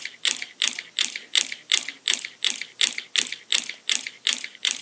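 Homemade solenoid engine, built around a solenoid from an old printer driving a paper-clip crankshaft, running slowly with a steady clacking about three times a second.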